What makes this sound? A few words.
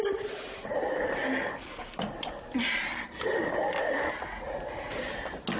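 breathing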